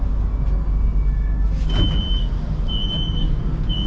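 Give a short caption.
Buenos Aires Subte train coming to a stop in a station: low rumble and a fading electric whine.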